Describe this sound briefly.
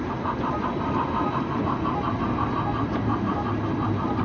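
O scale model goods train, hauled by a model NSWGR steam locomotive, running past on the layout's track: a steady rolling rumble with a rapid, rhythmic clatter.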